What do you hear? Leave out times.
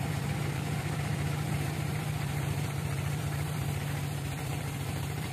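Sawmill machinery running: a large vertical band saw and its log carriage, making a steady loud mechanical hum.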